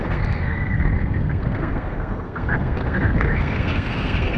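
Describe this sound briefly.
Wind buffeting the microphone, with an SAB Goblin 770 RC helicopter flying overhead.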